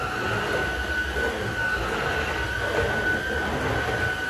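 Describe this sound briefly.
Cordless stick vacuum cleaner running steadily over a tile floor, its motor giving a constant high whine.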